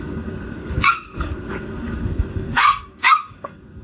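Puppy barking three times, short and high: one bark about a second in, then two close together near the end.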